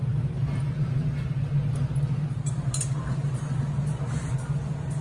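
Steady low roar of glass-studio burners and blowers (furnace and glory hole), with a couple of light clicks of steel tools against the glass near the middle.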